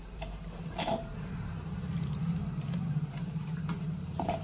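Hand rubbing spiced gram flour in a steel bowl, with two light knocks against the bowl, about a second in and near the end, over a steady low hum.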